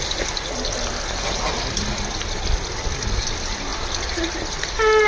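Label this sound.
monkey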